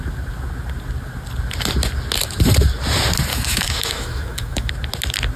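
Clear plastic zip-top bag crinkling and crackling as fingers handle it, in a run of irregular sharp crackles starting about two seconds in.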